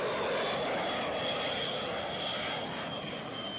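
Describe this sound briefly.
Jet engine of an X-47B unmanned aircraft landing on a carrier deck.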